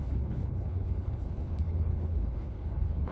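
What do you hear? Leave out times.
Cabin noise of a DHC8-Q400 turboprop taxiing after landing: a loud low rumble from its two Pratt & Whitney PW150A engines and propellers.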